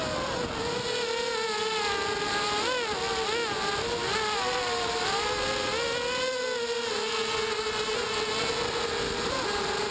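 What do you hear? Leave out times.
QAV250 racing quadcopter's four brushless motors and propellers whining steadily.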